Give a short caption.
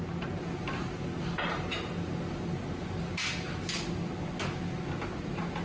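Steady motor hum with a few sharp knocks.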